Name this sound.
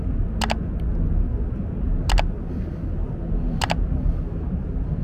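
click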